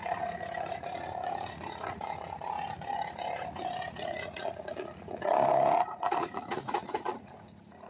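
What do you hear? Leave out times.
Tractor-driven WM810 wood chipper running and chipping branches: a steady machine drone with clattering as the wood goes through.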